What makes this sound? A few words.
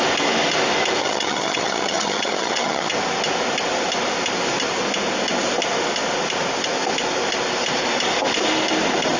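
turn signal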